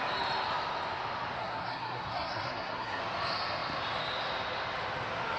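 Steady, dense din of a large hall with several basketball games going at once: basketballs bouncing and many voices blurring together.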